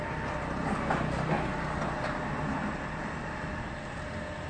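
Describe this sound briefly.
Steady mechanical rumble with a faint hum and a few light knocks.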